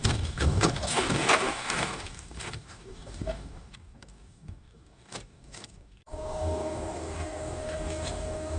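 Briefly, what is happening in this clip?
Cast net thrown from a boat.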